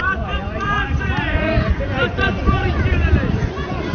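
Several children's voices calling and shouting at once across a football pitch, high-pitched and overlapping, over a low rumble on the microphone.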